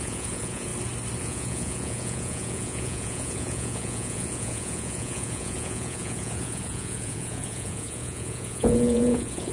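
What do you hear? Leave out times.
Consul 16 kg top-load washing machine filling with water while its agitator churns the load: a steady rush of water.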